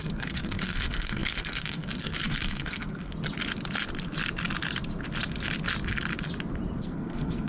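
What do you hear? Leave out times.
Cooking fire crackling with many fast, irregular pops, over a steady low background noise.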